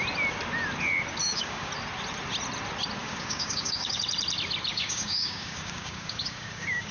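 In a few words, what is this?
bird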